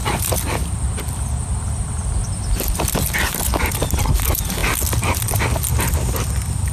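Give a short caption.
Dog digging into a rodent hole with its nose in the dirt: rapid scratching and scraping of earth mixed with snuffling.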